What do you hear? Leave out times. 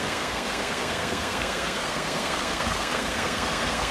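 Shallow rocky stream running over boulders: a steady rush of water.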